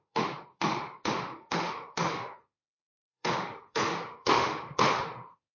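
Hammer blows driving nails through corrugated zinc roofing sheets, about two strikes a second, a short pause, then four more strikes.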